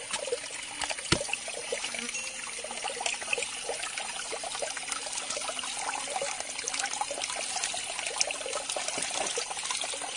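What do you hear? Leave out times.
River water trickling and splashing steadily.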